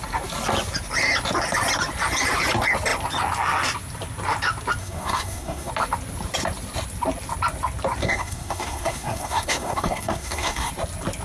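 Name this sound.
pig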